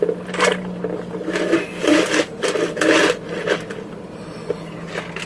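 Close handling noises: a few brief rustles and clicks from a drink cup and a foil-wrapped taco, and tea being sipped through a straw, over a steady low hum.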